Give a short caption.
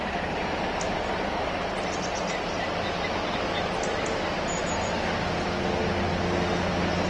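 Diesel locomotive working under power as it approaches with a passenger train.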